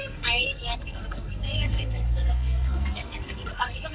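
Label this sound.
van engine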